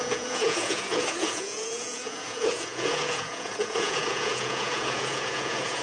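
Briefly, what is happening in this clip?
Electric mixer-grinder running steadily, blending chickpeas and water into hummus paste.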